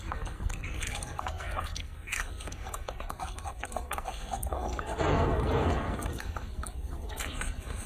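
Baby macaque eating a peeled orange, with wet, clicky biting and chewing sounds. About five seconds in there is a louder rush of noise lasting under a second.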